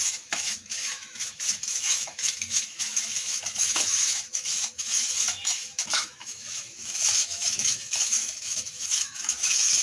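Fingers smearing butter around the inside of an aluminium cake tin: faint, irregular rubbing and scraping with light clicks against the metal.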